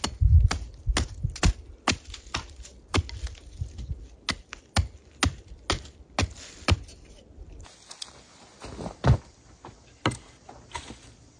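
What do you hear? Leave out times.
Axe chopping wood.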